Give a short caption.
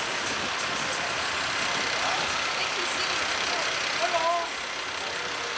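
A steady running noise, most likely a motor vehicle's engine on the street.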